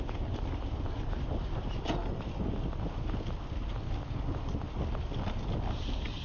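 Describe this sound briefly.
Wind buffeting the microphone of a seat-mounted camera on a cyclocross bike being raced, with the bike rattling and clicking as its tyres run over rough ground. A higher hiss comes and goes several times.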